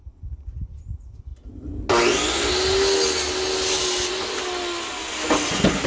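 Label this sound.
miter saw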